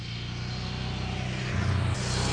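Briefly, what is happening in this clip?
Honda XL650V Transalp's V-twin engine on the road in two takes.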